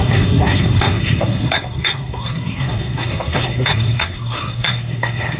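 Birds calling in short, sharp chirps at irregular intervals, over a steady low hum.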